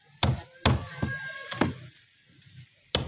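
About six sharp knocks on metal in irregular succession, like a tool striking during repair work; one strike about a second in is followed by a brief metallic ring.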